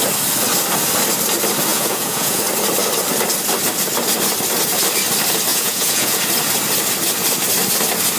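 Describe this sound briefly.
Compressed air blasting from a duct-cleaning whip hose inside sheet-metal ductwork: a loud, steady hiss with a dense, rapid rattle of the hose and loosened debris against the duct walls.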